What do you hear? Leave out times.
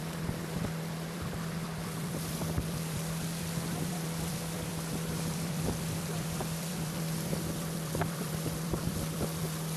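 Wooden river longboat's outboard motor running at a steady pitch, with water rushing along the hull and wind on the microphone. A few light knocks come through on top.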